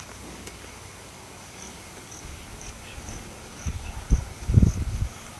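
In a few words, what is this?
insect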